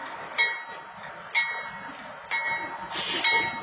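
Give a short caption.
Railroad grade-crossing warning bell ringing.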